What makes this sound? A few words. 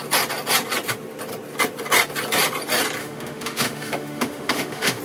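scraper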